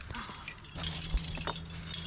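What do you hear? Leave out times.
Rock-climbing gear racked on a harness (metal carabiners, cams and hexes) clinking and jangling as the climber moves over the rock. The clinks come in two spells of quick, irregular jingles.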